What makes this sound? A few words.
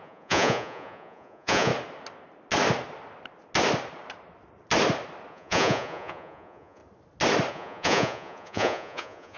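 gunfire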